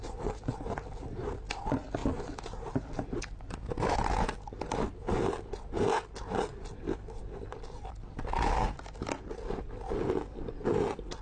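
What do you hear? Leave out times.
Person biting and chewing dry, crispy powdered ice: a continuous run of sharp, crisp crunches, with a few louder bites standing out.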